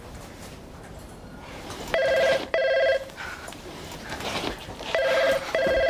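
Telephone ringing in the British double-ring pattern: two short trilling rings, then another pair about three seconds later.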